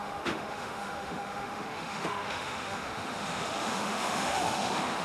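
Highway traffic passing, a steady rush of engines and tyres that swells about three and a half seconds in. A single sharp click about half a second in.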